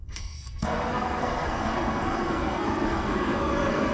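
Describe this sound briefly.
A few metal clinks and taps.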